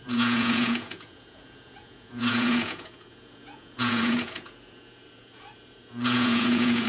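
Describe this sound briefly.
Gemsy industrial single-needle sewing machine stitching in six short runs, stopping and starting again between them.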